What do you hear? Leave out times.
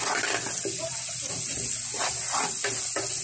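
Garlic and onion sizzling in hot oil in a frying pan, a steady high hiss, with a ladle repeatedly scraping and knocking against the pan as they are stirred.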